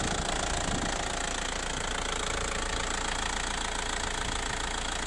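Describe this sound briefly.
Ford Transit Mk6 2.4 Duratorq diesel engine running with timing chain noise. The chain is worn and due for replacement.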